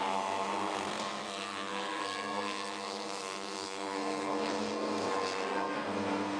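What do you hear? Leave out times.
Vintage racing snowmobiles' two-stroke engines running hard together while racing, their pitch rising and falling.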